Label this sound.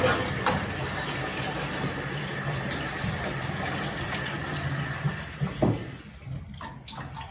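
water tap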